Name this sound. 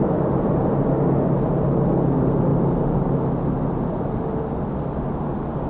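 highway traffic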